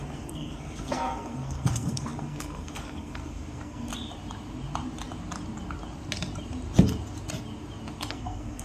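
A hand rummaging in a plastic jar of candied gooseberries: many small scattered clicks and rustles, with faint chewing. There is a brief squeak about a second in, and a single louder knock about six and a half seconds in.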